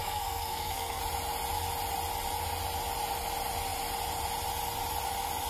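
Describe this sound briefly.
Small handheld hair dryer running steadily, blowing air at wet cat fur: a rushing hiss over a steady motor whine.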